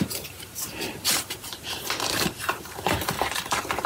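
A wooden craft stick stirring a thick mix of lightweight spackle and brown paint in a plastic tub, mixing it into fake buttercream frosting. The sound is faint, irregular scraping with small clicks against the tub.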